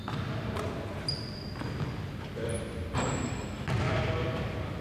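Basketball bouncing on a hardwood gym court, with short high squeaks of sneakers on the floor; the sharpest bang comes about four seconds in.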